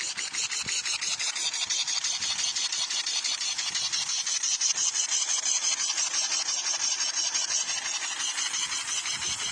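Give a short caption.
Gasoline engine converted to run on steam, running fast with a rapid, rasping chuff of exhaust steam and a steady hiss.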